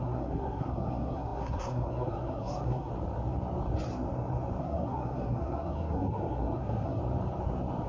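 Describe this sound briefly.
Steady low droning noise with a constant hum, like a running motor or distant traffic, that does not change. A few brief swishes cut through it as a cloth shirt is handled.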